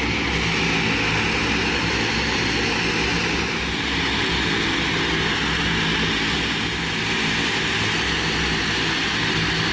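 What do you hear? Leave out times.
Turboprop engines running steadily.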